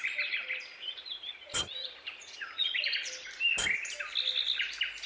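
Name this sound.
rake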